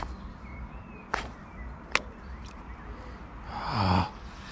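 A man lets out a heavy, frustrated sigh with a short falling groan about four seconds in, after a pike has struck and been missed. A few sharp clicks come before it.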